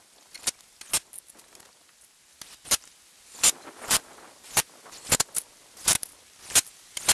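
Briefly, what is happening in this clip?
Hammer driving nails into wooden boards.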